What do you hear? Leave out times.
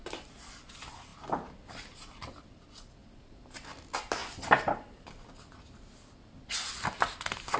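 Pages of a softcover picture book being turned and pressed flat by hand on a table.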